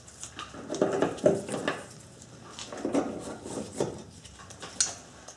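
Hand ratchet and socket turning bolts in the middle of a car's front bumper, heard as several short bursts of clicking and knocking.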